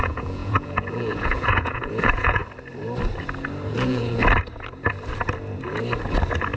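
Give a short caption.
Jet ski engine running at speed, its pitch rising and falling as the throttle changes, with the hull slapping over the waves and spray hissing.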